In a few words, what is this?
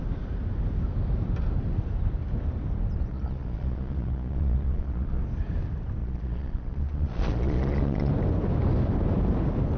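wind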